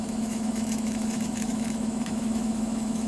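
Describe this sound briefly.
Steady low hum from background equipment.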